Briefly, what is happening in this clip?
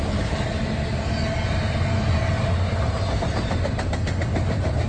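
Double-stack intermodal train's loaded well cars rolling past: a steady rumble of steel wheels on rail.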